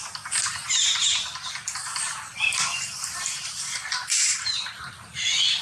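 Scattered short, high-pitched animal chirps and squeaks over a faint background, with a few sharp clicks, the loudest about four seconds in.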